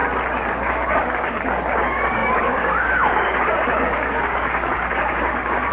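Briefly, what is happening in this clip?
A crowd clapping, with excited voices and exclamations over the applause.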